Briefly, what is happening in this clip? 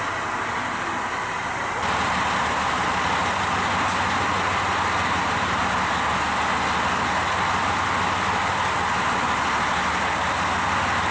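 Diesel railcar of the KiHa 185 series idling at a standstill: a steady engine hum under a haze of noise.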